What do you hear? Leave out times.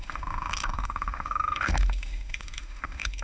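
Small sea-surface waves lapping and splashing against a camera held at the waterline.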